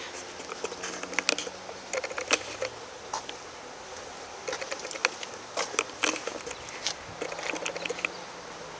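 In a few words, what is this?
handling noise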